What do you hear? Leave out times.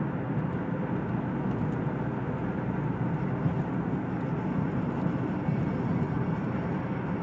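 Steady road and engine noise of a car driving through a road tunnel, heard from inside the cabin.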